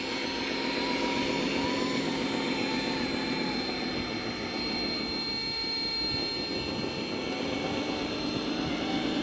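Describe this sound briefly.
Radio-controlled 8x8 tipper truck model driving, giving a steady mechanical drone with a higher motor whine.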